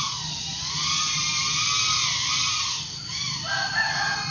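Micro FPV drone's motors whining, the pitch rising and falling as the throttle changes. About three and a half seconds in, a rooster crows once.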